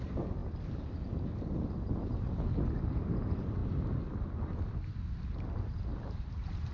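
Wind blowing across the camera's microphone, a steady low rumble.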